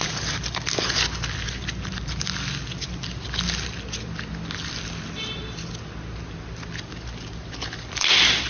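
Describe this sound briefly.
Hands squeezing, folding and pressing glitter slime, trapped air escaping in sharp wet pops and crackles.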